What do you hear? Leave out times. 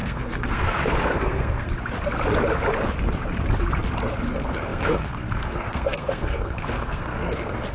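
Wind buffeting the microphone over water lapping and slapping against a small outrigger canoe, a steady rough rumble with faint scattered ticks.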